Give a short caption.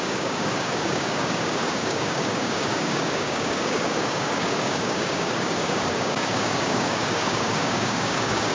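Mountain stream rushing over rocks, a steady, even sound of flowing water.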